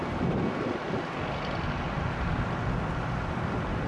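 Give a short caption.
Heavy vehicle engine running steadily: a low hum over a broad rumble.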